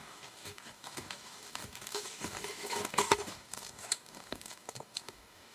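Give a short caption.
Birch logs being stacked onto a woodpile, with irregular knocks of wood striking wood, and footsteps crunching in snow between them.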